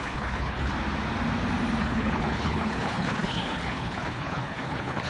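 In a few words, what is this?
traffic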